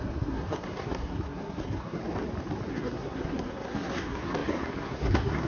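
Longboard wheels rolling over city pavement at speed, with wind rushing over the phone's microphone: a steady noisy rumble broken by scattered clicks and knocks from bumps and cracks in the road.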